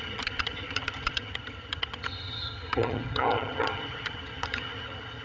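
Outdoor ambience at a football pitch: a steady background hiss broken by many irregular sharp clicks and taps, with a voice calling out briefly about halfway through.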